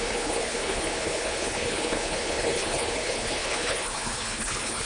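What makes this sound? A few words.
noise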